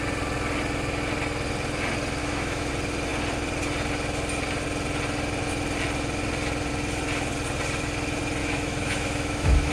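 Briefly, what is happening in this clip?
Small engine of a portable drum concrete mixer running steadily with an even drone.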